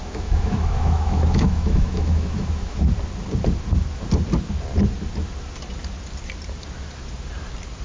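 Soft knocks and clicks of something being handled in a car's cabin, about five in a cluster in the middle, over a faint low hum that fades out.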